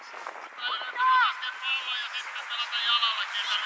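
Several children's high-pitched voices shouting and calling out, overlapping one another.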